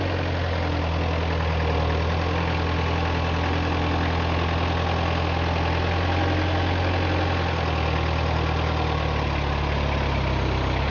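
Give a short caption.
Moffett truck-mounted forklift's engine running steadily while it manoeuvres and works its forks.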